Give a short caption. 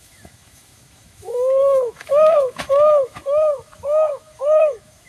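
A bird's cooing call.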